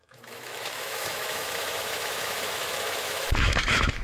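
A steady, fast mechanical rattle. About three and a half seconds in it cuts off and loud bumps and rumble begin, the sound of an action camera being handled.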